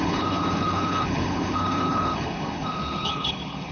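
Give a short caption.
Heavy diesel engines of a Mack LE front-loader garbage truck and a wheel loader running and revving under load while leaves are pushed into the truck's front-load container.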